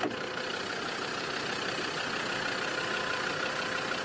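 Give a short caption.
Land Rover Defender Td5's five-cylinder turbodiesel running steadily at low revs as the vehicle crawls down a rutted dirt track, growing a little louder as it nears.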